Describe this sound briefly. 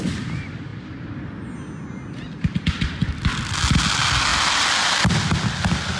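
Fireworks display: a scatter of sharp bangs from bursting shells.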